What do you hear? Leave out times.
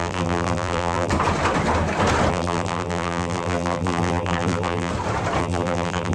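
Water pouring off a wooden waterwheel, a steady rush.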